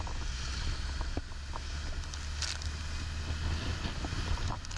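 Modified off-road jeep's engine running steadily as it drives through shallow muddy water, with the tyres splashing and wind noise on the microphone.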